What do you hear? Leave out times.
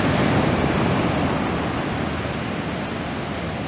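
Atlantic surf breaking on a rocky shore and washing back.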